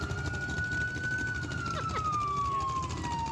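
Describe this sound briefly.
A siren sounding one long wail.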